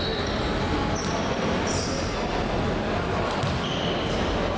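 Basketball gym ambience during a game: steady, loud noise of the hall with voices in it, and a few short, high sneaker squeaks on the hardwood court.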